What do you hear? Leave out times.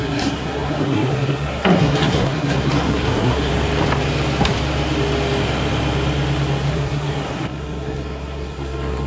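Skid steer loader's engine running with shifting revs as its bucket scrapes manure off a concrete barn floor, with a few sharp clanks of the bucket.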